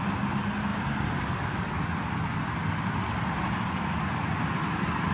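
Steady low hum of idling vehicle engines with road traffic noise, unchanging throughout.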